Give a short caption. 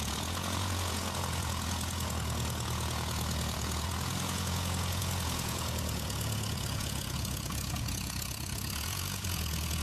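Stampe SV-4 biplane's piston engine and propeller running at low power while it taxis, a steady low drone that swells and eases a few times.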